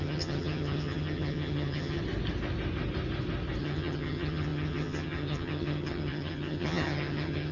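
Steady low rumbling noise, with a short louder swell about six and a half seconds in.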